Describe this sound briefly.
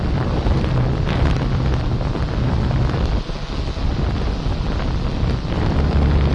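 Drone flying overhead, its propellers and motors running with a steady low hum under heavy wind buffeting on its own microphone.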